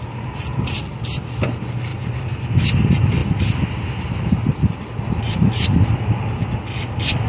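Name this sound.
rag wiping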